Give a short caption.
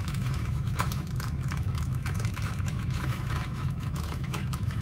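Brown origami paper rustling and crinkling as hands fold and collapse a many-pleated model: a faint, continuous crackle, with a low steady hum underneath.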